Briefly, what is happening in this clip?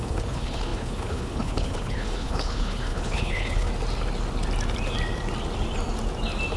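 Nature ambience of flowing stream water, a steady faint wash, with birds chirping throughout in short, scattered high calls.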